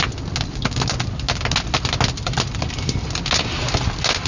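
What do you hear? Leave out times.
Open wood campfire crackling.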